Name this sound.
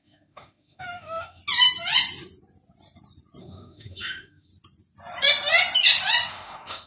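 cockatiel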